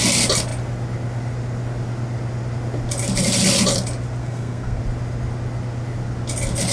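Industrial lockstitch sewing machine stitching in three short runs, each under a second, about three and a half seconds apart, while the cap of a suit-jacket sleeve is eased in. A steady low hum runs underneath.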